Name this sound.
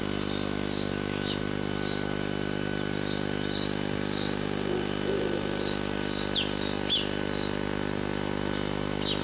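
bird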